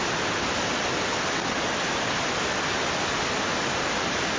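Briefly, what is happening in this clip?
Steady rush of wind over a camera mounted outside a Cessna 205, under its wing, in flight at about 158 mph. It is an even, unchanging roar with no engine or propeller note standing out from it.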